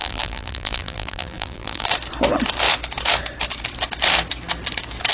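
Plastic layers of a V-Cube 7x7x7 puzzle cube being turned by hand, giving irregular clicks and clacks with rustling of fingers on the cube between turns.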